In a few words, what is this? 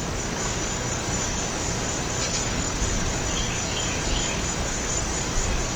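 insects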